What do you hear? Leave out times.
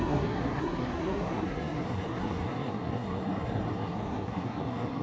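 Ocean surf breaking and washing up the beach.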